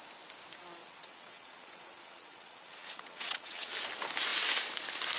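Crickets chirping steadily and high-pitched. From about three seconds in come rustling swishes as someone pushes on foot through dry, waist-high wheat stalks, with the loudest swish about four and a half seconds in.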